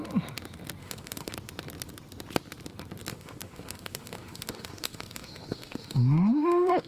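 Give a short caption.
Wood fire crackling in a small fire pit, with many sharp pops and snaps.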